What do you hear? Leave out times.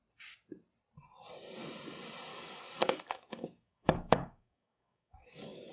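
A steel kitchen knife slicing again and again through packed, crunchy kinetic sand.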